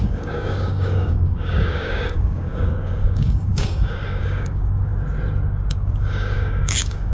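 Heavy, rhythmic breathing: short breaths less than a second apart over a steady low rumble, with one sharp click near the end.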